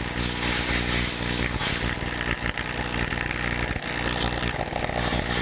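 Metal disintegration machine burning through a broken tap, its electrode arcing under a stream of pumped water: a loud, steady electrical buzz with irregular crackling and sputtering.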